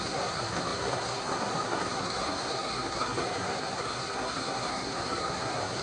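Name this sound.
blender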